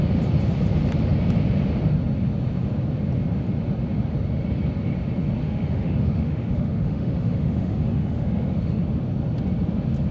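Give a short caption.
Running noise inside a JR West 700 series Rail Star Shinkansen car at speed: a steady low rumble of wheels, track and air.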